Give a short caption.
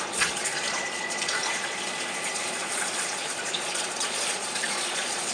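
Tap water running steadily into a stainless steel sink over cooking bananas in a colander, with hands rubbing and turning them as they are washed. Four sharp knocks.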